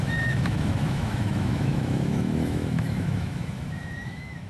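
Steady low engine rumble of vehicles, with one engine briefly revving up in the middle and two short high chirps on top. It fades away toward the end.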